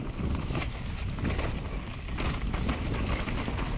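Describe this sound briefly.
Enduro mountain bike descending a rough trail at speed: wind buffets the action camera's microphone and the bike rattles and clatters over roots and rocks.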